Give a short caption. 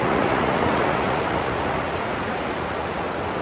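Sea waves breaking and washing up a beach in winter.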